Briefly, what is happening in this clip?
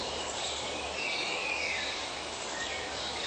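Nature ambience of many birds calling: short chirps and calls come one after another throughout, over a steady background hiss.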